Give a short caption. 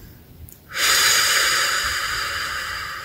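A woman's deep meditative breath: a soft inhale.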